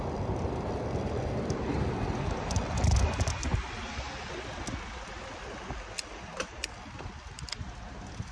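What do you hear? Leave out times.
Wind on the microphone and road rumble while riding a bicycle along a street.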